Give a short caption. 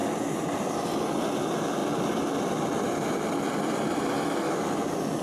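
Short clicks and scrapes of a knife stripping plastic insulation off thick copper cable.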